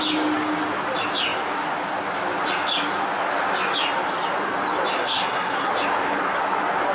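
Small birds chirping faintly in the background, short high falling chirps repeating about once a second over a steady hiss.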